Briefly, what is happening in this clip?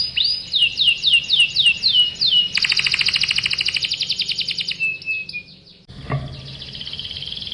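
Domestic canary singing long rolling trills: phrase after phrase of fast repeated sweeping notes.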